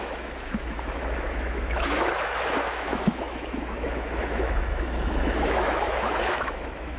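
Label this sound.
sea waves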